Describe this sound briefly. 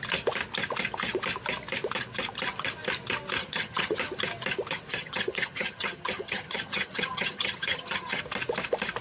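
A metal spoon beating liquid briskly in a plastic basin.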